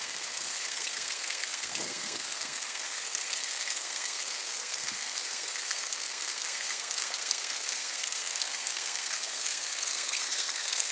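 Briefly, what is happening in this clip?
Stream current rushing steadily over rock: a continuous, even sound of running water.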